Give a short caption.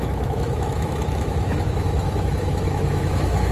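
Class 31 diesel locomotive's English Electric V12 engine running under power, its note slowly rising and growing louder as the train gathers speed.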